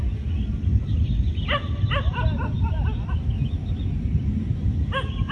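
Deep, continuous rumble of Mount Sinabung erupting, a steady low roar like the sound of an aircraft. Short, high yelping calls come about two seconds in and again near the end.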